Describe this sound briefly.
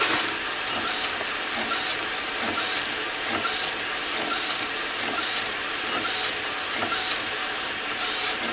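LogoJET inkjet printer running a print job: the print-head carriage shuttles steadily back and forth.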